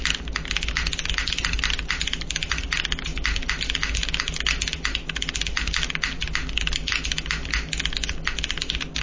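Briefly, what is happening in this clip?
Fast, continuous typing on a Vertex Angle mechanical keyboard with lubed Gateron CJ linear switches, GMK Voyage keycaps and an aluminum plate over a silicone dampening pad: a dense stream of keystroke clacks, muted by the silicone.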